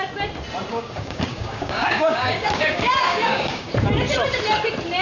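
Men's voices shouting and calling over one another, with a few sharp knocks between about two and four seconds in.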